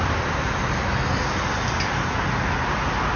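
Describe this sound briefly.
Steady traffic noise from a busy multi-lane highway.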